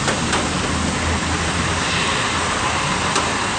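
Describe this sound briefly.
Steady rain during a thunderstorm, with a few sharp ticks of drops striking a nearby surface.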